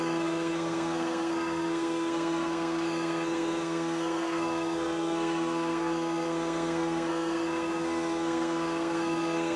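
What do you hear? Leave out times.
Table saw with a 9-inch carbide blade cutting a round tenon on a log turned in a TC-22 tenon cutter.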